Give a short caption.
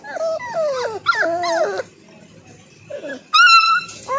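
Labrador retriever puppies whining and yelping.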